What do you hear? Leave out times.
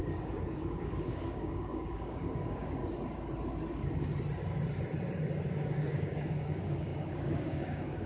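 Fire apparatus engines and pumps running in a steady mechanical drone with a constant hiss.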